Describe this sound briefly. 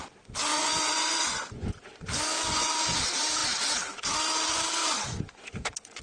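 Cordless drill/driver spinning a 10 mm socket to run out the valve cover bolts on a Honda D17A engine.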